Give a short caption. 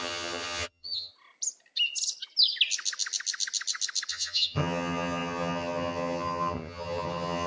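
A short burst of hiss.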